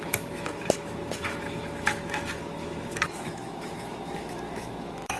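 Scattered light clicks and taps of brass ceiling-fan light fixture parts being handled and fitted back together, the sharpest a little over half a second in, over a faint steady hum in the first half.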